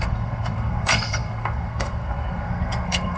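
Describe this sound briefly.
Scattered light clicks, taps and knocks of small objects being handled at the back of a car, over a steady low hum.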